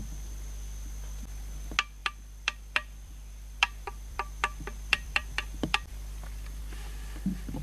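A freshly fired clay pot being tapped by hand: about fourteen sharp, irregular taps over four seconds, starting about two seconds in. Each tap rings briefly at a clear pitch.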